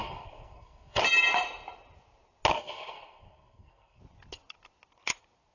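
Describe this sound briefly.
Handgun fired at steel plate targets: a couple of faint clicks.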